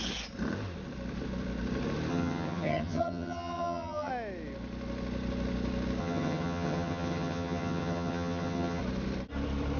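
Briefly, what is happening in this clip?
Classic Mini's new A-series race engine running just after its first start.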